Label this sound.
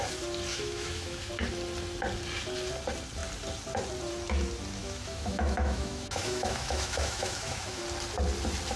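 frying pan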